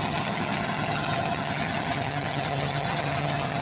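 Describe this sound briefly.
Lister-type single-cylinder diesel engine running steadily, driving an irrigation water pump, with water gushing from the pump's outlet pipe.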